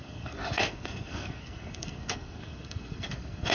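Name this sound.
knocks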